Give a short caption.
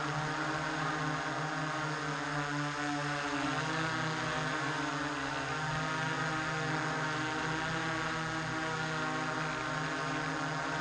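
Hexacopter's six electric motors and propellers humming steadily, heard up close from the aircraft itself. Many pitches drift up and down together as the motors keep changing speed.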